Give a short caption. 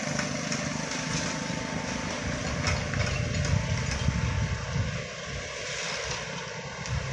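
Engines of heavily loaded trucks labouring as they crawl up a steep, sharp bend, growing louder at times as the trucks draw nearer.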